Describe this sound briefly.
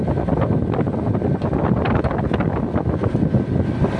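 Carrier air conditioner outdoor unit running steadily while it is charged with refrigerant. The condenser fan and compressor make a continuous rushing noise, with fan air buffeting the microphone and a faint steady whine above it.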